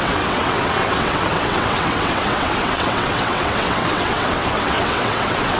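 Steady rain falling, an even soft hiss with scattered faint drop ticks.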